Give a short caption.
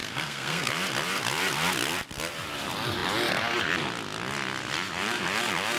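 Motocross bikes on a dirt track, their engines revving up and down again and again as the riders work the throttle over the jumps.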